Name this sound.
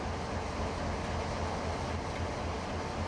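diesel locomotive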